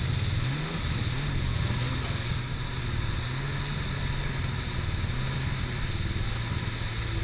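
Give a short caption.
Stand-up jet ski engine running at speed, its pitch rising and falling with throttle changes, over a steady rush of water spray and wind.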